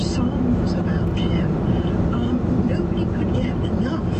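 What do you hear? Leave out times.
Steady road and tyre noise inside the cabin of a 2011 VW Tiguan SEL on 18-inch wheels with 50-series tyres, cruising at highway speed. Faint talk runs underneath.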